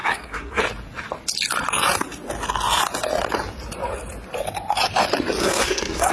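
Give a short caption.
Close-miked biting and chewing of big chunks of refrozen freezer frost.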